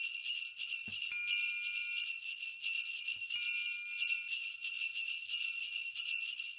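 Sleigh bells jingling steadily, a bright continuous shaking that starts suddenly.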